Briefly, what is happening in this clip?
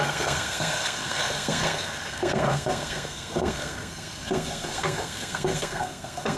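Wooden spatula stirring broccoli, onion and cornflour in a stainless steel saucepan, with irregular scrapes and knocks against the pan over a low sizzle of butter.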